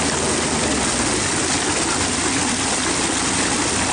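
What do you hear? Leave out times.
Kubota tractor's diesel engine running steadily as it drives iron cage wheels through a flooded rice paddy, puddling the mud.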